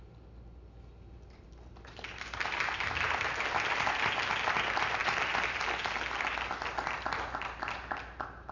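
Applause from a small audience: clapping starts about one and a half seconds in, holds steady for several seconds, then thins to scattered claps and dies away near the end.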